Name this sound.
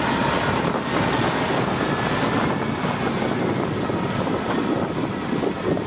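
wheel loader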